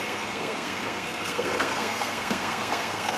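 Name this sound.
fish splashing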